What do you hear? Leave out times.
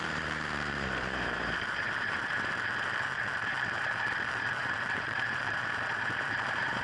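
66cc two-stroke motorized-bicycle engine running while riding.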